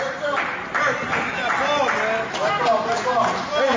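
Indistinct overlapping voices of players and spectators in a gymnasium, with scattered sharp claps.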